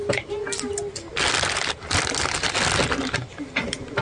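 A plastic bag crinkling in two long rustles around the middle, with a few short, sharp clicks of metal tin snips cutting small plastic pieces.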